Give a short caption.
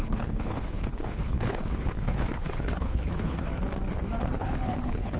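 Wind buffeting the microphone over the steady running noise of a motorbike riding at road speed.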